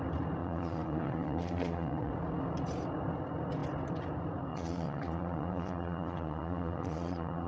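A steady machine hum with several low steady tones, with a few faint clicks and snaps as a small knife trims the ends off green beans.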